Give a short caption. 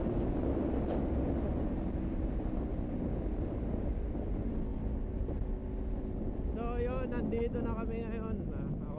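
Kawasaki Ninja 400's parallel-twin engine through an HGM performance exhaust, running steadily while the bike is ridden on the road, under heavy wind noise on the helmet microphone.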